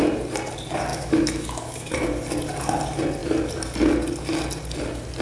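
Close-up chewing of wet chalk: moist, crunchy bites repeating steadily about two to three times a second over a low, steady hum.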